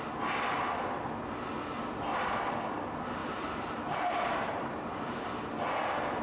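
A person blowing up a large latex balloon by mouth. Four heavy breaths come at about one every two seconds, and the one about four seconds in is the loudest.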